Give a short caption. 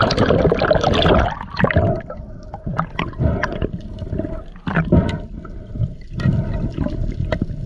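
Water running and splashing.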